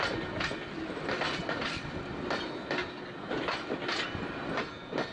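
Freight train wagons rolling slowly past at about 13 km/h, their wheels clacking over rail joints: sharp irregular clicks, roughly two a second, over a steady rolling rumble.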